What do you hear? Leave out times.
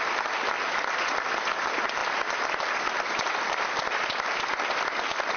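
Large audience of several hundred people applauding, a dense, steady clapping that breaks out all at once and carries on without letup.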